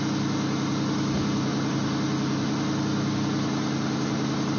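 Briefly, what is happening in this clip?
Freshly rebuilt Ford 4.6-litre V8 (Cobra crank, SVT rods, new 10:1 pistons) on its first startup.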